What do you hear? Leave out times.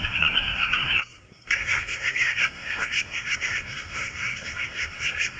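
Frogs croaking.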